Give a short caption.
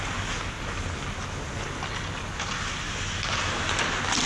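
Ice hockey practice: skate blades scraping the ice and sharp irregular clacks of sticks and pucks, over a steady low rumble.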